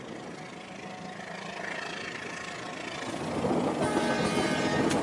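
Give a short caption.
Diesel train sound: a steady engine drone.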